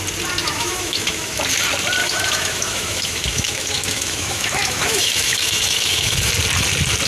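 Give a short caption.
Blocks of tofu frying in hot oil in a steel wok.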